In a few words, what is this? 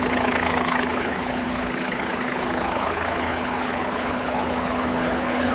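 engine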